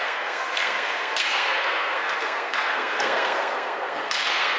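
Ice hockey play: a few sharp cracks of sticks and puck striking, over the steady scraping hiss of skates on the ice.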